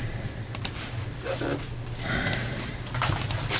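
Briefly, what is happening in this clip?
Computer keyboard being typed on in scattered, irregular key clicks, with a few louder knocks among them.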